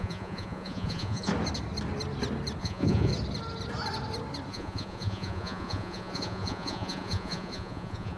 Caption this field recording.
a bunch of excited birds swarming on the top of a residential building.